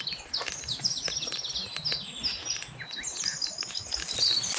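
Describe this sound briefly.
Small birds chirping over the crackle of a wood fire.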